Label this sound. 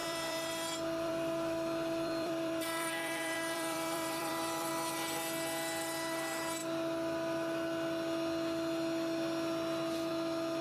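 router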